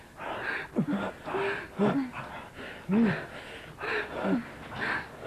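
A couple moaning and gasping during sex, short rising-and-falling breathy cries coming about twice a second.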